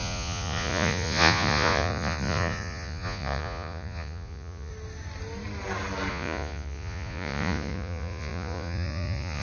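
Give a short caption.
Gaui X3 electric RC helicopter in flight: the rotor and motor whine glides up and down in pitch as it manoeuvres.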